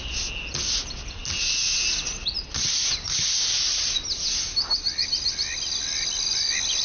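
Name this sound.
bumblebee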